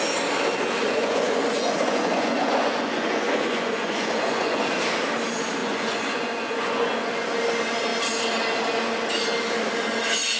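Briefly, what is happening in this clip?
Double-stack intermodal well cars rolling past at speed: steady wheel-on-rail noise with a thin, steady wheel squeal and occasional clatter as car ends go by.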